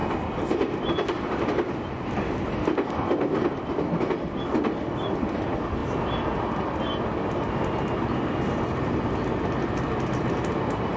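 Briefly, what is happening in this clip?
JR E131 series 600 subseries electric train running along the line: a steady rumble of wheels on rail, with scattered clicks over the rail joints.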